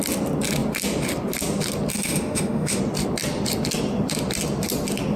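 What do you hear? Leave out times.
Pepper mill grinding peppercorns.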